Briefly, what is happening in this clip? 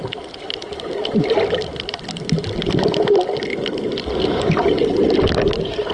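Water heard underwater through an action camera's waterproof housing.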